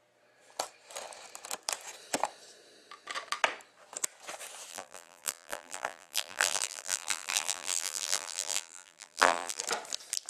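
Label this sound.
foil wrapper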